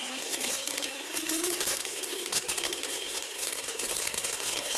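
Small plastic bags of beads crinkling as they are handled and packed into a plastic organizer drawer, with many small clicks and taps.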